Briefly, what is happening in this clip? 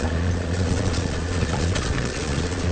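Vehicle engine and road noise while driving, a steady hum heard from the back where the dogs ride.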